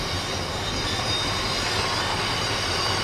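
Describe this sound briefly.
Container wagons of a Pacific National intermodal freight train rolling past: a steady rumble of steel wheels on rail.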